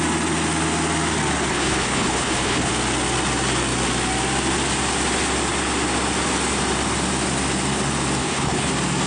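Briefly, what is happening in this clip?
Kubota tractor's diesel engine running steadily under load while it drives a rotary tiller through a flooded rice paddy.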